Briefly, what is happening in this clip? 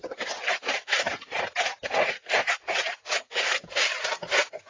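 Hands scraping and rubbing across wet, gritty concrete as it is spread and levelled.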